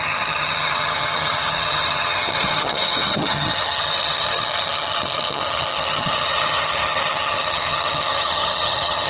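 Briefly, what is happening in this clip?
HO-scale Proto 2000 GP60 model locomotive running along the track, its Tsunami sound decoder playing EMD 710 diesel engine sound through its small speaker, mixed with the whir of the model's motor and gears.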